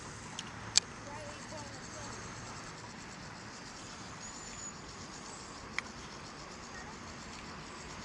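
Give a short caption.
Steady rushing noise of a flowing river.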